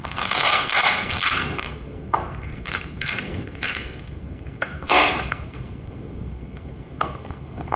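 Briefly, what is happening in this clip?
Small tin and plastic stationery boxes handled and opened: scattered sharp clicks of lids and catches, and short rattles as the contents (foam flower cut-outs, feathers) are shaken and tipped out.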